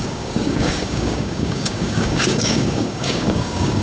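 Low steady room rumble with a few faint short rustles and knocks of people shuffling and moving close by.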